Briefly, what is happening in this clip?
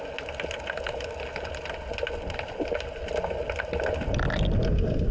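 Underwater sound through a GoPro in its housing: a steady watery hiss with many small clicks.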